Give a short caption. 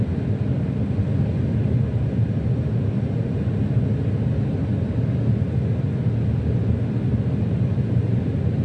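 Steady low rumble of airflow and engine noise on the flight deck of an Airbus A321 on final approach.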